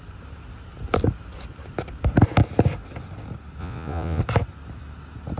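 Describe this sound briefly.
Steady low rumble of storm wind heard from inside a car.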